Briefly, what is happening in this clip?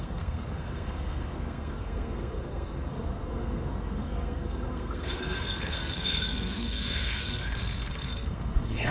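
Wind buffeting the microphone with a steady low rumble over the water.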